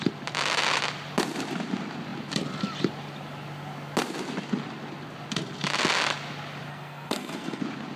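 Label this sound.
fireworks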